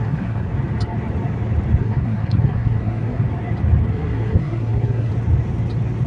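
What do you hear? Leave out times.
Steady low drone of a truck's engine and road noise heard from inside the cab while driving through a road tunnel, with scattered faint clicks.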